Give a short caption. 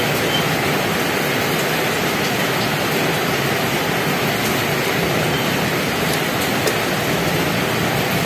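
A steady, even hissing noise at a constant level, with no clear knocks or tool sounds standing out.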